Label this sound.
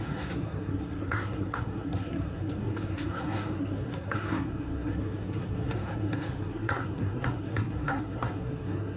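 wok stirring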